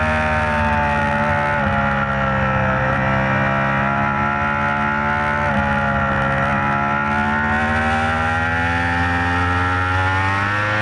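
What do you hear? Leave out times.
2015 Yamaha YZF-R1's crossplane inline-four at racing revs, heard onboard: the engine note climbs and drops in steps as it shifts up through the gears at full throttle.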